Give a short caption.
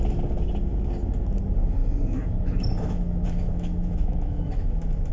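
Inside a moving KMB route bus: steady low engine and road rumble.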